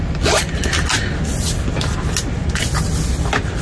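Scattered light clicks and taps as a clear acrylic quilting ruler and a pen are handled and set down on vinyl on a sewing table, the sharpest about a second in.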